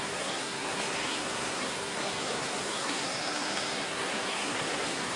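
Forest ambience: a steady rustle of wind through the trees, with a few faint, high, thin bird calls in the middle, one falling in pitch.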